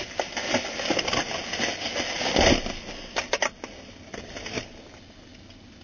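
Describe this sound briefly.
Rummaging through trash inside a dumpster: plastic garbage bags and packaging rustling and crinkling, items knocking and scraping.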